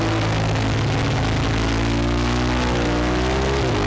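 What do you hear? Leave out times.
Ducati 1098's V-twin engine heard loud from on board, its pitch repeatedly rising and falling as the bike is ridden hard through a run of bends, over heavy wind rush.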